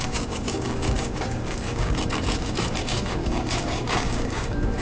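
A small knife sawing through the crisp, deep-fried crust of a potato-stuffed bread roll: a quick, continuous run of crunchy crackles and scrapes.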